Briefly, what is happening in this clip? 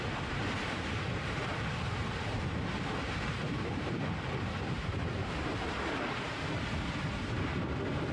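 Erupting lava vent spattering and fountaining, a steady deep rushing rumble with small swells in loudness, mixed with wind buffeting the microphone.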